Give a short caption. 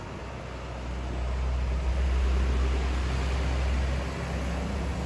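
A large coach's diesel engine pulling up a steep hairpin bend.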